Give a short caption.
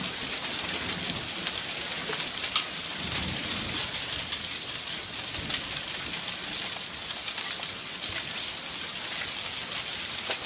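Hail and heavy rain pelting a wooden deck and yard: a steady loud hiss full of small sharp ticks.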